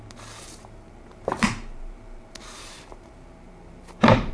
Sound effects > Objects / House appliances
Softcover book hitting table
I drop a softcover book onto a wood table repeatedly
book, drop, hit, smack, softcover, table, wood